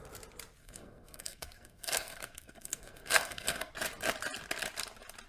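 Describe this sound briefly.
Waxed-paper wrapper of a 1989 Donruss baseball card pack being peeled and torn open.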